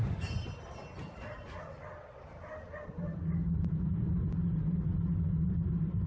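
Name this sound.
truck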